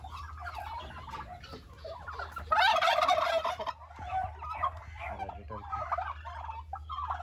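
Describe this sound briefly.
Domestic turkeys gobbling, call after call.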